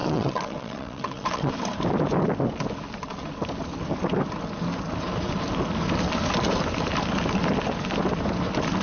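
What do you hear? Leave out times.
Wind noise on the microphone of a bike-mounted action camera, mixed with the tyre rumble and rattling of a bicycle riding over a bumpy dirt forest trail at around 17 km/h. The noise is steady, with a low hum and frequent small knocks and clicks from bumps.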